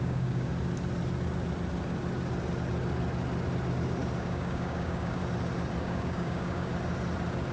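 A motor vehicle's engine idling steadily with an even low hum.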